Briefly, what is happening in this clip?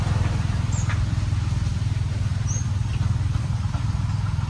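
Outdoor ambience.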